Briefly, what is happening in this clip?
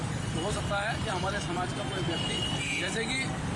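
Voices talking over a steady rumble of street traffic, with a few short high tones sounding through it.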